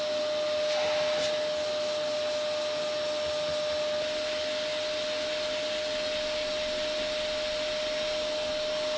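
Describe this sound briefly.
Vacuum cleaner being run over a cat, its motor running steadily with a high whine.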